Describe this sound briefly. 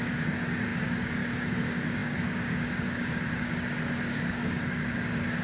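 Wall-mounted air conditioner running with a steady hum and a constant low tone.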